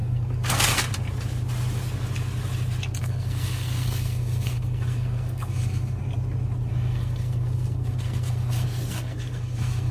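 Steady low hum inside a running car's cabin, with a short rustle of the paper sandwich wrapper about half a second in and soft chewing noises as a barbecue sandwich is eaten.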